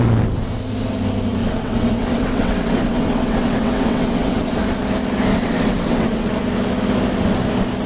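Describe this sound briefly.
Electric motors and propellers of a small radio-controlled camera drone running, a steady buzz with a high whine whose pitch shifts now and then as it manoeuvres.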